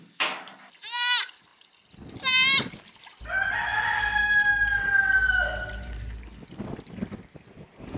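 A few light clicks of a spoon against a metal pan. Then young goats and lambs bleat: two short quavering bleats, followed by a longer call of about two and a half seconds that falls slightly at the end, over low outdoor rumble.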